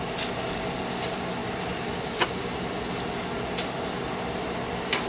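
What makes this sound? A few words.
oven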